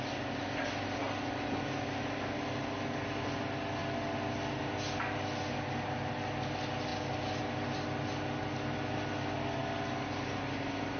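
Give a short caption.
A steady machine hum with a low rumble underneath, and a few light clicks and knocks.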